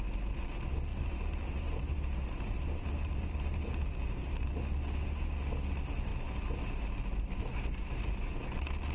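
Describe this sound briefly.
Heavy rain pelting a moving car, heard from inside the cabin, over a steady low rumble of road and engine noise.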